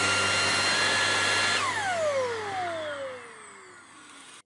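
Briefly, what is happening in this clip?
Redroad V17 cordless stick vacuum running with a steady whine.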